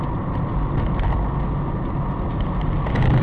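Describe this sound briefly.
Car on the move recorded by a dash cam: loud, steady engine and road noise.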